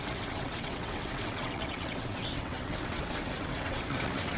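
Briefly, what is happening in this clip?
The 1897 Soame steam cart's steam engine running. Its hiss grows louder as the cart approaches, carried on an even run of exhaust beats.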